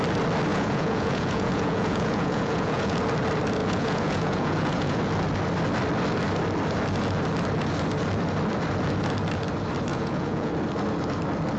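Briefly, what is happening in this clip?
Steady loud rumble of a small rail vehicle rolling along old track, with a low hum under a dense clatter of the wheels on the rails.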